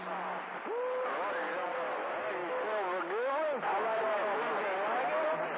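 CB radio receiving distant skip on channel 28: constant static with a steady whistle that comes in about half a second in, then warbling tones and garbled, unintelligible voices.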